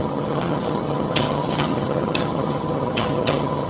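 Chalk writing on a chalkboard: a string of faint, irregularly spaced clicks as the chalk taps and strokes the board, over a steady low hum of room tone.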